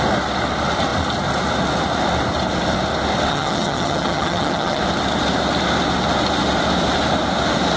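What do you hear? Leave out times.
New Holland TX-series combine harvester working under load as its corn header cuts standing grain maize: a steady, dense mechanical noise from the engine and threshing gear.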